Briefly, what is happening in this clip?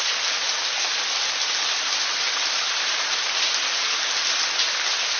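Heavy rain falling steadily: a dense, even hiss with fine, quick patter of individual drops throughout.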